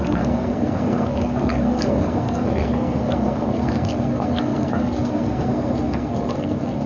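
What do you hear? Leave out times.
Minuet cat chewing and biting food from a bowl: steady small wet clicks and crunches.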